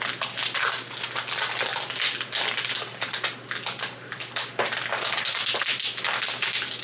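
Foil wrapper of a Lorcana trading-card booster pack crinkling and tearing as it is opened by hand: an irregular, continuous run of crackles.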